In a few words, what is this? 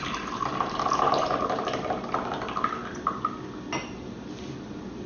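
pouring tea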